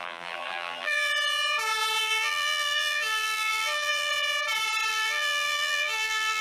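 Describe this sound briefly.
Fire engines setting off on an emergency call. Diesel truck engines run.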